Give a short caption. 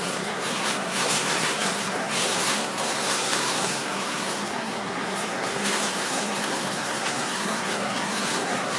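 Plastic bag and newspaper crinkling and rustling in irregular bursts as hands handle soft egg masses inside the bag.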